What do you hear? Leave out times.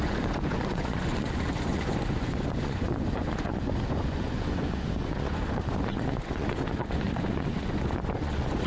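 Wind buffeting the microphone of a handlebar-mounted action camera on a moving mountain bike: a steady low rush, with a few faint ticks from the bike on the dirt trail.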